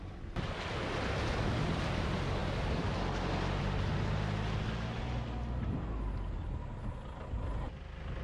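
Safari pickup jeep driving through shallow water on a sandy track: the engine running under a loud rush of splashing from the wheels, which starts about half a second in, with wind buffeting the microphone.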